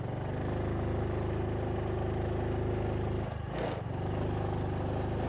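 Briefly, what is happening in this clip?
Honda motorcycle engine running under way, heard from the rider's seat.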